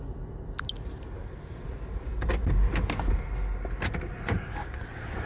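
A few sharp clicks and knocks at a stopped vehicle over a low steady rumble, the loudest about two seconds in and again about four seconds in.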